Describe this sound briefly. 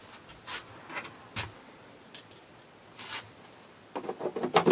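Hand screwdriver driving screws into wooden trim: a long run of small, quick clicks and ticks.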